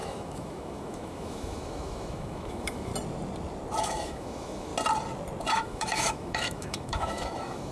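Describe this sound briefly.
A metal utensil scraping and clinking against a frying pan as steak and vegetables are scraped out onto a plate.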